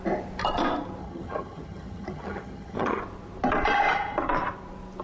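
Several short knocks and clinks, as of things handled on a table, with a louder cluster of them about four seconds in.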